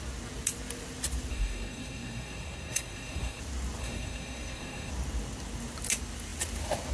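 Bonsai scissors snipping shoots off a small conifer: a few separate, sharp snips spread through near silence, the loudest one a little before the end.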